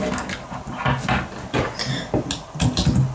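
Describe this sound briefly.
Plastic K'nex pieces clicking and knocking as they are fitted together by hand, in short scattered clicks at irregular intervals.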